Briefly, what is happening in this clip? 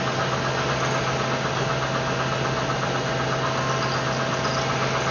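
Steady low electrical or mechanical hum with a few faint thin whining tones above it, and a couple of faint clicks.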